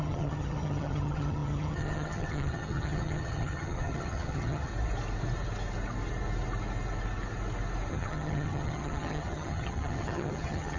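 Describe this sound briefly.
Water running from a tap and splashing, over a steady mechanical hum.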